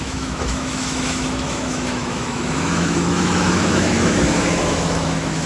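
A motor vehicle's engine running, its sound growing louder to a peak about three and a half seconds in and then fading, as a vehicle moves nearby.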